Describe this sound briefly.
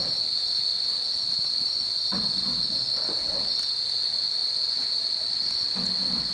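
A dense chorus of night insects, a steady high-pitched trill that never breaks.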